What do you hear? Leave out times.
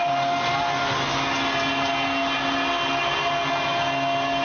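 A steady sound-design drone: several held low and middle tones over an even rushing haze, unchanging throughout.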